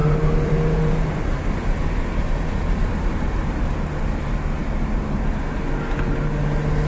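Hyundai HB20's engine and road and tyre noise heard from inside the cabin while driving. A steady engine hum stands out at the start, sinks into the road noise, and comes back from about five and a half seconds in.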